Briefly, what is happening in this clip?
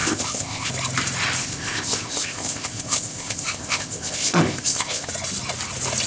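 Dog lapping and snapping at a thin stream of water from a garden hose nozzle, with irregular wet splashes and gulps.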